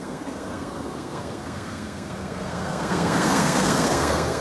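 Steel roller coaster train rushing past overhead on its track, a rumbling rush that grows loud about three seconds in and then fades.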